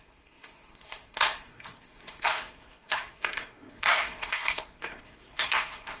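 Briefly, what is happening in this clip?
Irregular clicks, taps and short scrapes from hand work on an old mandolin under restoration.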